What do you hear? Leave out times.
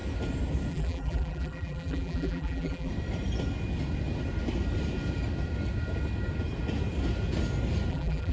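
Union Pacific freight train's cars rolling past: a steady heavy rumble of wheels on rail with clickety-clack. Steady high-pitched tones sit over the rumble.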